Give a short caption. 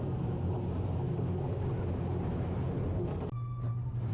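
Kiddie roller coaster train running along its track.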